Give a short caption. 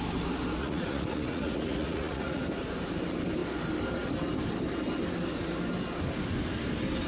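Aircraft engine noise.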